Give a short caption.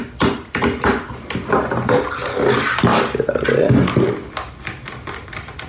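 Handling noise from a plastic gel blaster rifle and a ratchet screwdriver.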